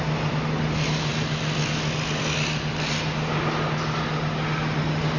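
Steady drone of running machinery with a constant low hum.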